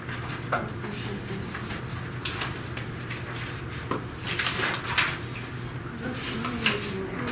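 Students working at a lab bench: scattered small clicks, clinks and scratches of pencils, papers and sample containers being handled, with quiet talk near the end and a steady low hum underneath.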